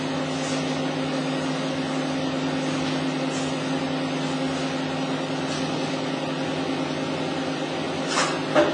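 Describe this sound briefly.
Tensile testing machine running with a steady hum as its crosshead slowly pulls a plastic film test strip.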